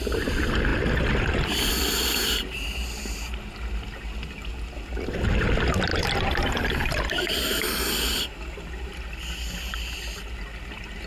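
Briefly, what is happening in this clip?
Scuba diver breathing through a regulator underwater.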